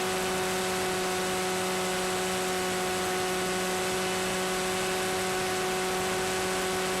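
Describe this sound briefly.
Steady buzzing drone over heavy hiss, unchanging in pitch, on the onboard audio of an FPV plane's analog video downlink.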